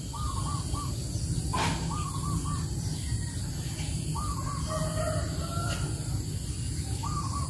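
A bird calling in short runs of three or four notes, four times, over a steady low rumble, with one sharp click about two seconds in.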